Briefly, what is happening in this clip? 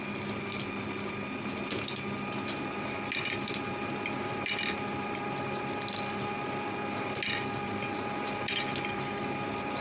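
A LEGO Great Ball Contraption roller-coaster module running, its motor and gears whirring steadily.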